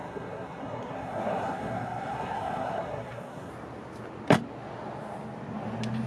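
Steady background traffic noise that swells and fades as a vehicle goes by, with one sharp click a little past the middle.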